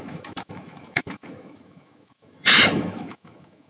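Computer keyboard keys being typed in a quick run of clicks, then one short, louder rush of noise like a breath about three seconds in.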